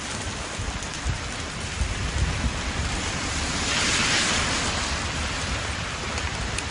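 Steady hiss of rain mixed with a wood fire crackling in a small camp grill, with a few sharp pops and a brief swell of hiss about four seconds in.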